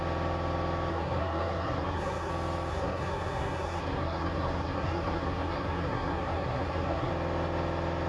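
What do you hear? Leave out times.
Gravity-feed paint spray gun laying clear coat, its air hiss coming in bursts that start and stop as the trigger is pulled.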